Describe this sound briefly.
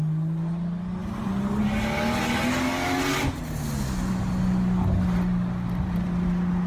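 Car engine heard from inside the cabin while driving.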